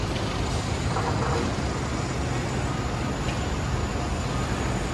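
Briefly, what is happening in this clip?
Busy city street traffic.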